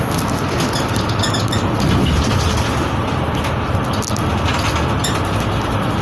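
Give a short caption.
Cabin noise of a moving bus: steady engine and road noise.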